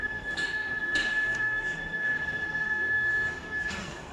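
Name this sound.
wall printer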